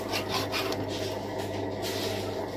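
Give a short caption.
A long kitchen knife sawing through raw beef on a cutting board, the blade rubbing through the meat and now and then touching the board with a faint tap. A steady low hum sits underneath.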